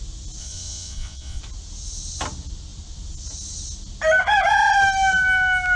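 A rooster crowing once: one long crow of about two seconds, starting past the middle and falling slightly in pitch at the end. A single knock of wood comes a little before it.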